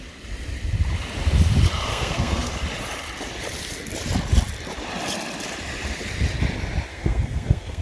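Wind buffeting the microphone in uneven gusts, over small waves washing onto a shingle beach, with one sharp knock about four and a half seconds in.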